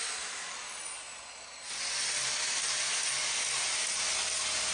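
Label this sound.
power saw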